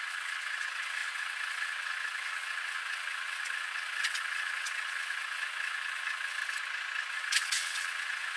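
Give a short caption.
Steady high-pitched drone of insects calling in the bush, unchanging throughout.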